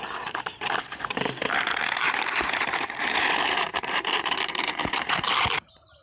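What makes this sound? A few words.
rustling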